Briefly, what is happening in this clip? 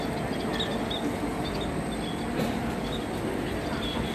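Small caged birds give short high chirps again and again over a steady background murmur of voices.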